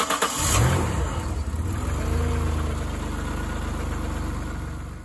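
Car engine cranking with quick even strokes, catching about half a second in with a brief rise in revs, then idling steadily before fading out near the end.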